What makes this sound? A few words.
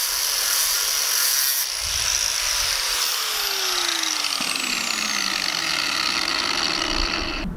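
angle grinder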